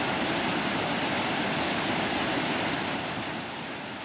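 Muddy floodwater after heavy rain, rushing fast over stones and ground: a steady rushing noise that eases slightly near the end.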